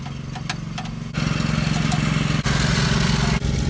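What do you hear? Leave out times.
Small metallic clicks and ticks as a Phillips screwdriver and screws work against a car radio's steel anti-theft mounting bracket, over a steady low engine hum.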